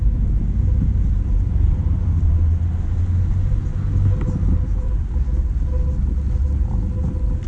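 Low rumble of road traffic, with a faint steady whine over it.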